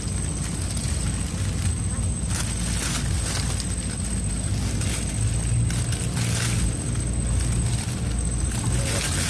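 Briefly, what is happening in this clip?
Thin plastic bag crinkling and rustling now and then as small fish are handled and put into it, over a steady low rumble.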